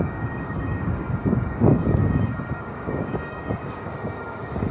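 Wind buffeting the microphone in uneven gusts over the faint, distant running of an approaching train hauled by an electric locomotive, with several faint steady high tones held throughout.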